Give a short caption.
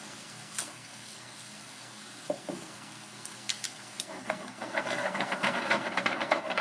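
Red sauce and garlic sizzling in oil in a nonstick frying pan, stirred with a spoon that scrapes the pan.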